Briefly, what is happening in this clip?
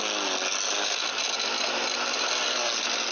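Garden shredder chewing branches pushed into its hopper.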